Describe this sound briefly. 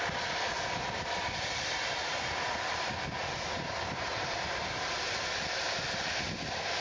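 Boeing 757-204 airliner's twin Rolls-Royce RB211 turbofans at takeoff thrust during the takeoff roll: a loud, steady jet rush with a faint whine above it.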